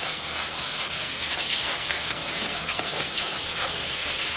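Paper towel rubbed back and forth over a metal jelly roll pan, oiling it: a soft scrubbing hiss in many quick repeated strokes.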